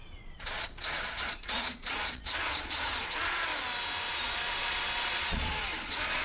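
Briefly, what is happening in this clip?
Power drill driving a screw into the truck's sheet metal. It comes first in several short bursts.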